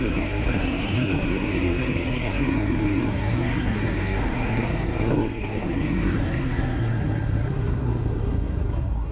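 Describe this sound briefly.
Motorcycle engine running steadily.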